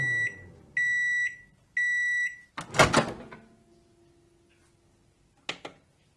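Microwave oven running with a steady hum that winds down and stops. It then beeps three times to signal that cooking is done, and the door latch pops open with a loud clunk. A couple of faint clicks follow near the end.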